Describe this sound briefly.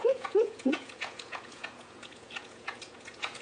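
Wild piglet chewing and slurping an orange half, a dense run of irregular wet smacks and crunching clicks, busiest in bursts.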